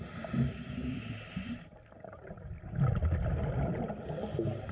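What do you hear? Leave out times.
A scuba diver breathing through a regulator underwater.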